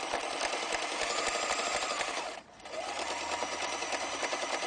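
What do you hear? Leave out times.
Frister & Rossmann Model 503 electric sewing machine running and stitching through denim.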